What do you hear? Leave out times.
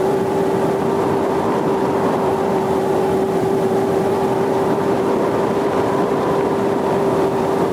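Electric motor and propeller of a Dynam Hawksky RC plane in flight, heard from on board.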